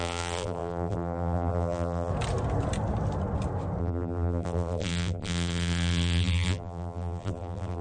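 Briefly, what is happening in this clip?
Handheld cordless power tool working against the coop's wooden framing and metal strapping.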